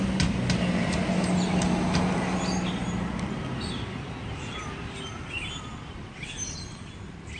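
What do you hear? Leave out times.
Small birds chirping on and off over outdoor ambience.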